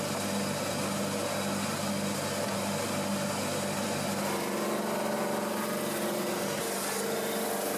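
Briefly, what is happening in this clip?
Shop-built drum sander running steadily, its sanding drum spinning, with a constant mechanical hum and hiss.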